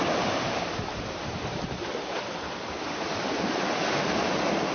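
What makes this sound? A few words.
ocean waves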